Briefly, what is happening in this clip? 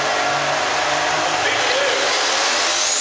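Turbocharged diesel pulling tractor's engine running loud in an arena.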